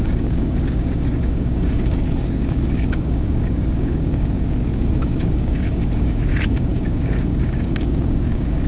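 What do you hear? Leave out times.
Steady low background rumble, with scattered faint clicks and light scratching over it.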